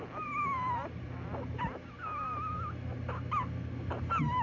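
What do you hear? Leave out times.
Newborn American Bully puppies whimpering and squealing: four thin, high-pitched cries with a few shorter squeaks between them, several of the cries sliding down in pitch.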